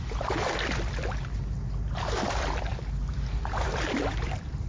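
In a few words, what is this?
water splash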